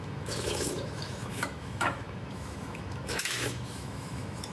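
Eating from a bowl with a spoon: a handful of separate clinks and scrapes of the spoon against the bowl, over a steady low hum.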